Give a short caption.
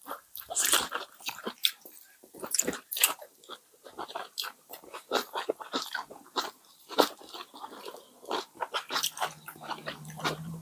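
Close-miked mouth sounds of people eating brioche-bun sandwiches filled with ham, egg, cheese and salad: wet chewing, lip smacks and crisp bites in many short, irregular clicks.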